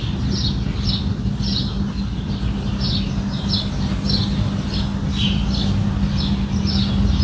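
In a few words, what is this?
bird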